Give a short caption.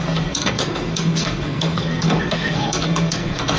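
Hand socket ratchet wrench clicking in quick, irregular runs as a bolt at a scooter's center-stand mount is turned. A faint steady low hum sits underneath.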